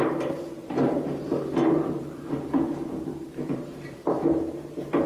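Ratchet wrench working a bolt on the steel motor bracket of an oil-tank pig roaster: about six clanks roughly a second apart, the hollow steel tank ringing after each.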